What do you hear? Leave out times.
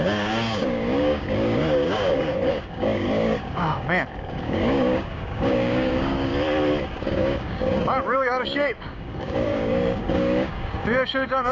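Kawasaki KDX 220 two-stroke single-cylinder dirt bike engine, its pitch rising and falling over and over as the throttle is worked, with a few knocks from the bike over rough ground.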